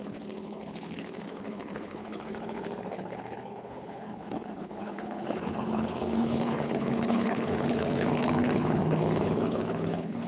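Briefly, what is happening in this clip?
Engines of 1950s sports racing cars lapping a course, their note rising and falling with the throttle.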